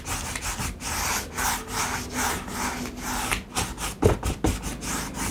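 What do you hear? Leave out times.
Flat nylon paintbrush scrubbing acrylic paint back and forth on stretched canvas, blending the wet paint.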